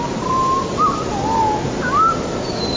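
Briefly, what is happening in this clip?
Bird calling: a string of short whistled notes that swoop up and down.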